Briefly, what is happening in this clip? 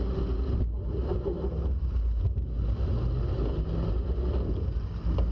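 Demolition-derby car's engine heard up close from inside the car, running hard and revving up and down as it maneuvers, with a few brief throttle lifts.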